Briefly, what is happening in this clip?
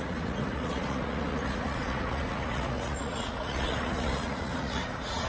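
Concrete mixer truck's diesel engine running steadily.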